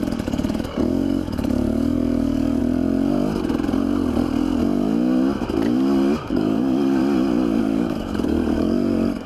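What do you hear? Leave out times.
Dirt bike engine running hard under constantly changing throttle, its pitch rising and falling again and again as it revs up and backs off, with a few short dips where the throttle is closed. The bike is being ridden up a steep, rutted dirt trail, so the engine is under load, with rattling from the bike over the rough ground.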